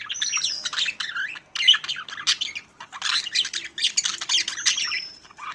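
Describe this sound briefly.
Budgerigars chattering in bursts of rapid warbling.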